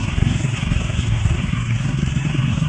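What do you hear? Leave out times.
An engine running steadily in the background, a low, even, finely pulsing drone.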